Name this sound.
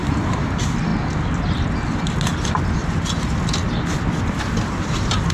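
animal bells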